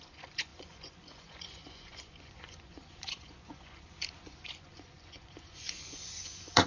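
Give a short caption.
Close-up eating sounds of goat meat and noodles.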